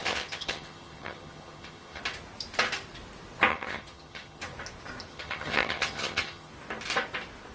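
Metal necklace chains and metal hooks clinking and clicking against each other and a hanging rail as the jewellery is handled and rearranged: an irregular series of short clinks and jingles, some with a brief ring.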